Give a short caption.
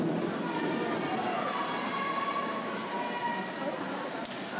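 Spectators yelling and cheering for swimmers in a race, high-pitched drawn-out shouts over a constant wash of crowd noise and water, echoing in an indoor pool hall.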